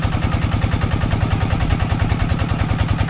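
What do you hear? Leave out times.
Kubota NS80 single-cylinder diesel engine running an irrigation water pump: a loud, fast, even chugging knock, one beat per firing stroke.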